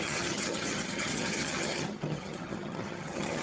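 Cheerios Oat Crunch cereal poured from the box into a clear plastic bowl: a dense rattle of many small dry pieces hitting plastic, thinning out about halfway through.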